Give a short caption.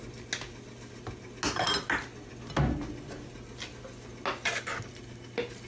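A cooking utensil scraping and knocking against the pan and plate as the sautéed bottle gourd is dished out, in a scatter of separate short scrapes and clinks. A faint steady low hum runs underneath.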